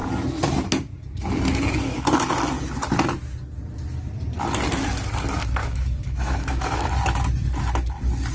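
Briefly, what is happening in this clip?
Small electric motor of a battery-powered toy stunt car whirring, with its plastic wheels rattling and clicking on a hard counter top.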